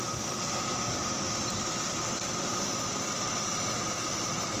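Ship's deck crane machinery running with a steady drone and a thin, constant whine.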